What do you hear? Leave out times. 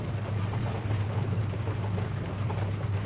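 CRT television's speaker hissing with untuned static while the set auto-searches UHF channels, a steady even hiss with a low hum underneath.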